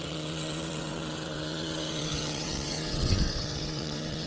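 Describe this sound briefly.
Motorboat engine running steadily at an even pitch, with a few low thumps of wind buffeting the microphone.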